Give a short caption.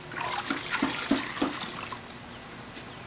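Water poured and splashing from a small plastic bucket.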